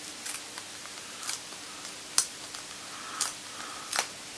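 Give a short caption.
Paper CD inlay strip being torn slowly by hand along its perforation line.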